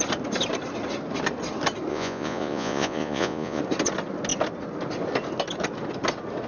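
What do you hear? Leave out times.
Narrow-gauge log wagons rattling and clanking on the move, with a steady rumble of wheels on rail and many irregular sharp knocks and clicks from the wagons and track.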